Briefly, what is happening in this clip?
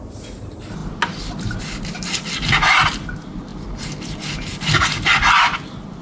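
Knife slicing raw chicken breast into strips on a bamboo cutting board.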